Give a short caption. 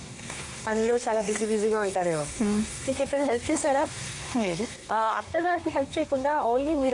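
Diced vegetables sizzling in oil in a frying pan as they are stirred with a wooden spatula. Women's voices talk and laugh loudly over the frying for most of the time.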